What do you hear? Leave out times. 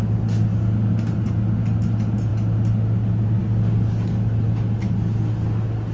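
Elevator car standing at a floor with a steady low hum, with a few light clicks as a floor button is pressed and the doors close.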